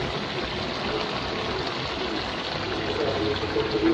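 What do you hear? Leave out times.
Cassava leaves in coconut milk simmering in a pot, bubbling steadily.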